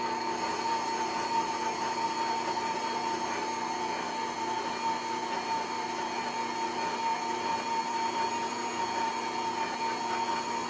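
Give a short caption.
Mondial Profissional Eletrônica Premium stand mixer running steadily at a slightly raised speed, its dough hook kneading a heavy bread dough: a steady motor whine with a mechanical drone underneath. The motor handles the dough without straining.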